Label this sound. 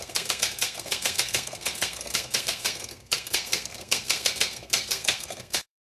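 typewriter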